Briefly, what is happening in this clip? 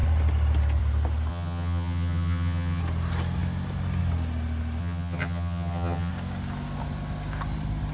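Toyota Tacoma's engine running at low revs while the truck crawls over rocks in low-range crawl gearing.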